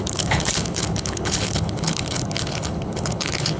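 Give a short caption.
Cardboard ice-cream box handled with scattered taps and scrapes.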